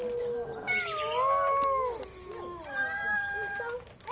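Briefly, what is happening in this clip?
Cats meowing: about four long, drawn-out meows one after another, with short gaps between them.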